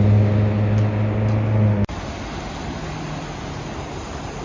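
An engine idling with a steady low hum that cuts off abruptly about two seconds in. After it comes the even rush of river rapids.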